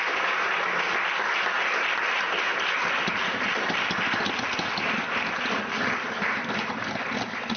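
Audience applauding, the applause dying away near the end.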